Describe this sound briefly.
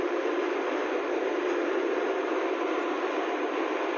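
Loud, steady machinery noise of a ship's engine room, an even din that does not change.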